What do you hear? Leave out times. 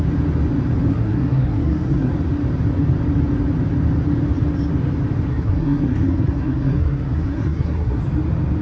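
Boeing 787-9's GEnx-1B turbofan engines heard from inside the cabin, a loud steady drone.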